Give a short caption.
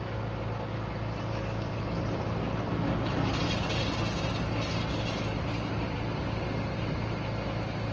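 Frick circular sawmill blade cutting through a red oak log: a steady rasping over the constant hum of the mill's power.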